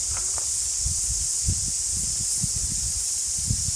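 Steady high-pitched chorus of insects, like a shrill hiss that does not change. Under it is an irregular low rumble of wind on the microphone.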